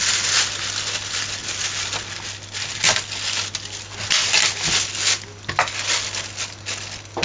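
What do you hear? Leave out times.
Kitchen knife cutting and scraping the peel off green bananas: a string of short, sharp cuts.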